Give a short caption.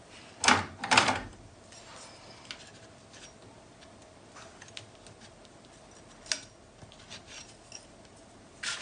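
Paper and small craft tools being handled on a cutting mat: a few short rustles and light knocks with quiet between them.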